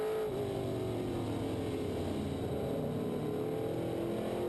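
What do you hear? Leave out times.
Race car engine heard onboard at racing speed. Its pitch climbs.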